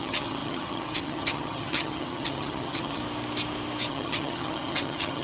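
Tombow brush-tip marker dabbing and stroking on paper card: quiet, irregular light ticks and scratches, about two or three a second, over a faint steady hum.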